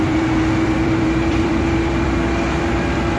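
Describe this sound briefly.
Bristol VR double-decker bus's engine and drivetrain heard from inside the saloon as it drives along.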